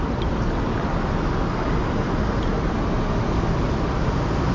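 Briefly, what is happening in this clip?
Midtown street traffic heard from a moving scooter: a steady rumble of engines and tyres.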